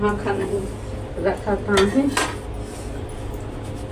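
Steel utensils and plates clinking and knocking, with a few sharp clinks about one and a half to two and a half seconds in.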